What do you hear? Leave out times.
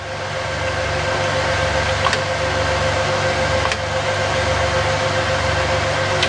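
Steady hum of a powered-up file server's cooling fans and spinning hard drives, with a few sharp keyboard key clicks as menus are stepped through.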